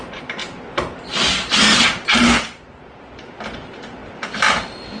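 Cordless drill driving two screws through an Adirondack chair arm into pre-drilled holes, in two short bursts about a second long, the second the louder, after a few light clicks.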